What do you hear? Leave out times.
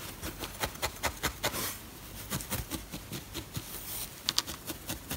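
Felting needle stabbing repeatedly into carded wool.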